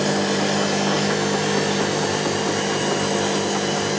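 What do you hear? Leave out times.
Front-loading washing machine on its spin cycle.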